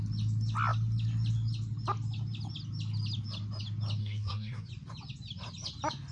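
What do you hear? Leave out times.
Muscovy ducks and a hen pecking grain off bare dirt, their beaks tapping the ground in many quick clicks, with soft clucking and a low hum underneath.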